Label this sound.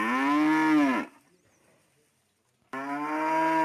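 cattle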